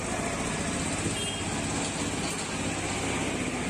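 Steady outdoor street noise with vehicle traffic, busy and continuous, with no single sound standing out.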